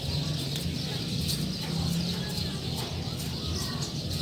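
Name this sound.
birds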